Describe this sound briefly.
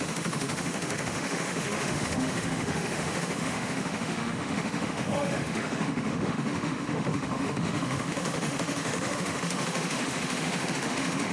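Small go-kart engine running steadily as the karts ride along, a loud even drone with no pauses.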